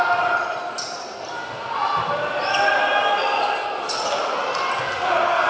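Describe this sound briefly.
Basketball game in a large gym: a ball dribbled on the hardwood court with short knocks, under the steady chatter of spectators.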